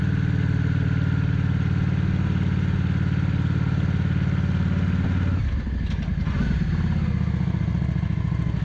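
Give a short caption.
Yamaha XVS 650 Drag Star Classic's V-twin engine running under way, heard from the rider's helmet. Its pitch rises gradually as the bike pulls along, holds.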